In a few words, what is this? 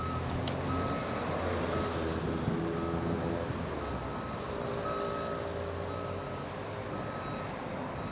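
backup alarm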